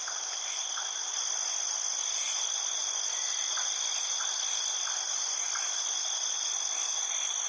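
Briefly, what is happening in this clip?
Crickets and other insects trilling in a dense, unbroken high-pitched chorus.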